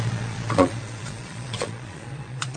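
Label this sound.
food handling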